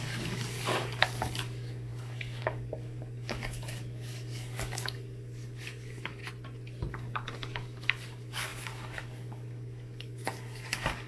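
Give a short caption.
Magazine pages rustling and crinkling, with scattered light clicks, as the spread-open issue is pressed under a plastic binder pin and its pages are turned, over a steady low hum.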